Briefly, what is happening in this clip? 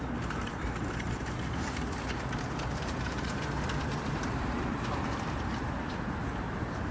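Steady low rumble of outdoor traffic and vehicles, with faint, indistinct voices in the background.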